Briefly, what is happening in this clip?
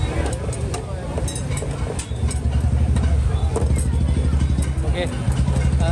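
Busy street-food market hubbub: many voices talking over a low engine rumble from traffic that swells and fades, with scattered short clicks.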